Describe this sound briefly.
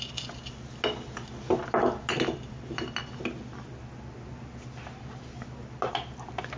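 Hard plastic toy fruit pieces clacking and knocking as they are set down on a table and a plastic cutting board.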